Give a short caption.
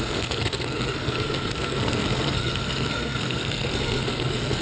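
An RC car driving across asphalt, heard from a camera mounted on its own body. Steady loud drivetrain and tyre noise, with a faint whine that rises and falls as the car speeds up and slows down.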